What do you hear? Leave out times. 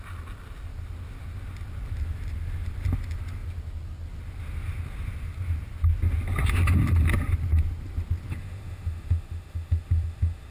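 Low wind rumble on the microphone of a camera high in a moving pine, with scattered knocks.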